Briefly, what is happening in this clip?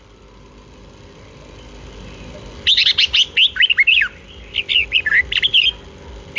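Red-whiskered bulbul singing in short, fast phrases of rising and falling whistled notes.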